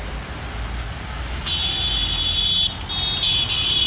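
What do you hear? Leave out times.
Busy road traffic passing close by, with engines running and a steady rumble. Vehicle horns honk several times.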